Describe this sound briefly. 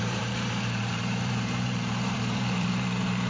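John Deere diesel tractor pulling a sled at full throttle: a steady, loud engine drone with a high whistle slowly climbing in pitch.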